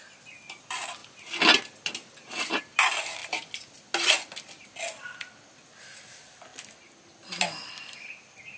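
Metal spoon scraping and clinking against an aluminium saucepan and its lid while beans are dished out: a string of irregular clinks and short scrapes.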